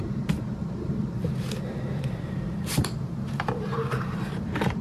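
A few light clicks and knocks as a stainless steel grounds cup is handled and brought back to an electric coffee grinder's spout, over a steady low hum.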